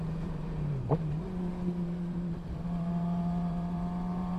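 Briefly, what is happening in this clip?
Sportbike engine running at steady highway cruise under wind noise.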